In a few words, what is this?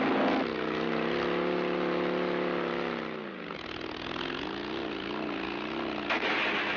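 motorcycle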